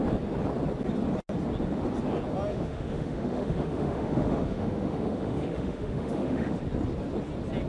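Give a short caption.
Wind buffeting the microphone, a steady rough rumble.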